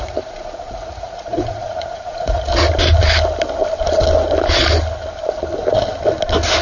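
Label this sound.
underwater camera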